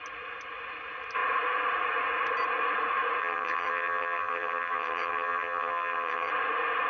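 Single-sideband CB radio receiver hissing with band static from its speaker while the channel knob is turned, with scattered clicks from the knob. The hiss jumps louder about a second in and stays steady.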